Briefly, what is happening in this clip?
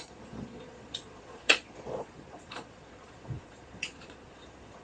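A spoon clicking and scraping against a plate of rice and curry: about eight sharp, irregular clinks.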